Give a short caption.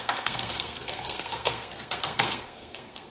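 Computer keyboard typing: a quick, irregular run of faint keystrokes as a note is typed in.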